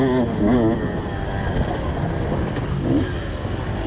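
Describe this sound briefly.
Two-stroke enduro motorcycle engine revving up and down over and over as the bike is ridden along a rough dirt trail.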